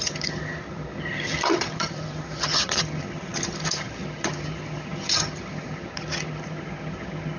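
Metal scissors clicking and clinking against a bicycle wheel rim as they snip at a piece of reflective strip sticking up from it: irregular sharp clicks, the loudest about one and a half seconds in.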